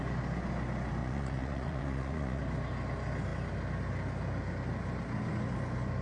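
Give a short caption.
Backhoe loader's diesel engine running steadily under work.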